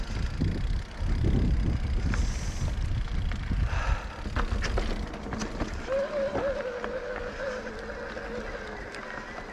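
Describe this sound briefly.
Mountain bike ridden over a rough dirt trail.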